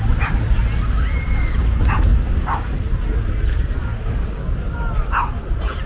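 A dog barking four short times over background voices and a low steady rumble.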